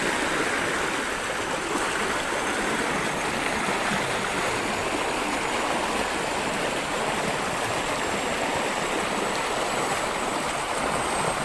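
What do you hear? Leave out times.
Steady rush of a stream cascading over smooth rock slabs into a pool, an even running-water sound with no splashes.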